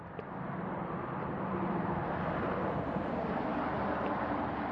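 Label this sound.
road traffic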